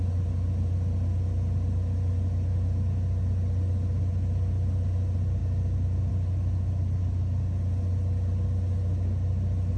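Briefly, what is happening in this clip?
Cessna 182's piston engine and propeller running in flight, a steady low drone heard inside the cockpit.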